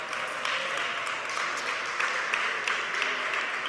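Applause: many people clapping together at a steady level, a dense run of small claps that lasts throughout.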